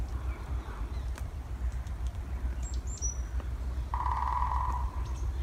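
Woodpecker drumming on a tree: one rapid roll of strikes, lasting under a second a little past the middle, fading at the end. A few high, thin bird chirps come just before it, over a low rumble.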